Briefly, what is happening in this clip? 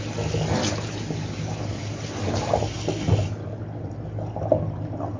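Kitchen tap running into a sink as peanuts are rinsed in a plastic colander under cold water.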